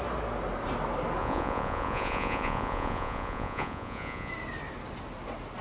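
Short animal cries, repeated a few seconds apart, with one gliding call about four seconds in, over a low hum.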